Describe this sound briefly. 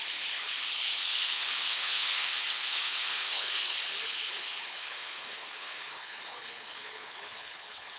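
A train of coaches being shunted slowly through a rail yard.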